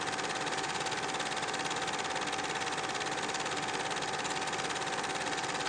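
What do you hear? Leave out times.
8 mm film projector running steadily: an even mechanical whirr with a constant tone that does not change through the shots.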